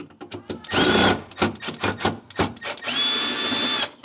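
Cordless drill-driver backing out the screws of a freezer's back panel. It runs in a short burst about a second in, then clicks and knocks as it is handled, then a steadier whine near the end.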